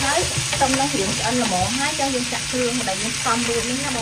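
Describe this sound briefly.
Crab pieces in their shells sizzling as they are stir-fried in a hot wok, with the spatula scraping and knocking against the pan and shells throughout.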